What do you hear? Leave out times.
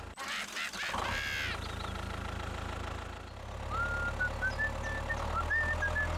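Tractor engine idling steadily with a low hum.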